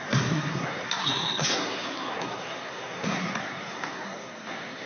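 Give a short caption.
Celluloid table tennis ball clicking off paddles and the table in a rally: a series of sharp clicks.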